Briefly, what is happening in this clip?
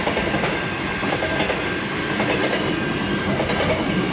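Container wagons of a long freight train rolling past close by: a steady rumble of steel wheels on rail with a regular clickety-clack, and a thin steady whine above it.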